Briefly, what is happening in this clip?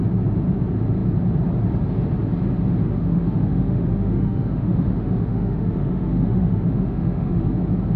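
Steady low rumble of tyres and engine heard from inside a moving car's cabin, unchanging throughout.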